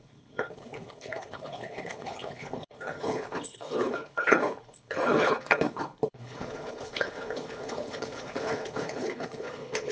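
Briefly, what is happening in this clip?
Clay cooking pot being handled: the terracotta lid scrapes and knocks as it is lifted and set back over a thick green chicken curry.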